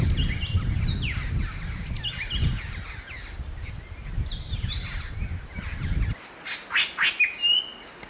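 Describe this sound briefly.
Forest birds calling: many short chirps and whistles overlapping.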